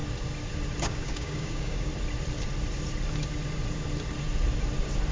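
A steady low motor hum, with one sharp click about half a second in.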